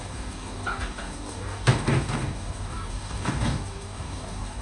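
Beef strips simmering in soy-based sauce in a stainless steel pan, a steady sizzling bubble. A few brief clatters break in, the loudest about one and a half seconds in and another about three and a half seconds in.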